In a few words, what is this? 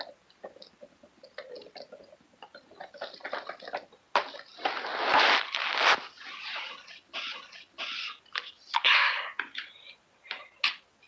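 phone handling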